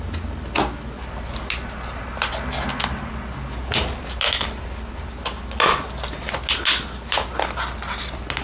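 Plastic blister packaging being cut and pried open by hand: irregular sharp clicks, snaps and scratches of stiff plastic and card, the louder snaps about half a second in and between about three and a half and six and a half seconds in.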